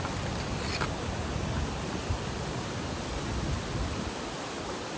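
Wind blowing over the microphone: a steady rushing noise with an uneven low rumble.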